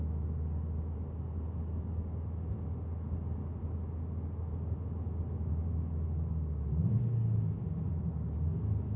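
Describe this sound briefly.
Subaru WRX STI's turbocharged flat-four engine with an AEM cold air intake, running steadily.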